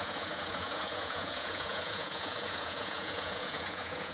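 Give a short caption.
Small waterfall spilling over rocks into a creek pool: a steady rush of falling water.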